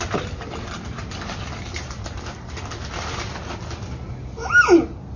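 Potato chips crunching and a chip bag crinkling as children eat and pass the bag, with scattered faint clicks. About four and a half seconds in there is a single short vocal sound that rises and falls, then a sharp crackle.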